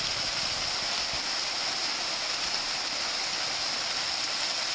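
Small waterfall cascading over rocks: a steady, unbroken rush of water.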